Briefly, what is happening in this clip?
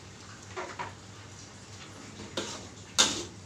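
Metal spatula knocking against a steel wok a few times.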